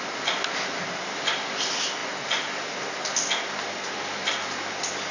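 A clock ticking about once a second, with a few lighter irregular clicks and a short soft rustle in between.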